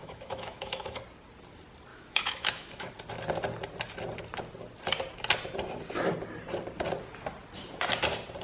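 Short Allen-head bolts being threaded by hand into a metal mounting bracket: light metallic clicks and scrapes in short bunches, with a quieter pause about a second in.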